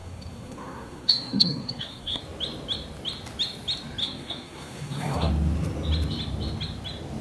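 Ducklings peeping: a steady series of short, high peeps, about three a second, starting about a second in and running on.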